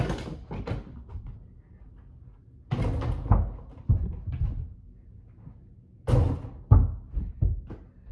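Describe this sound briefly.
A basketball thudding and bouncing.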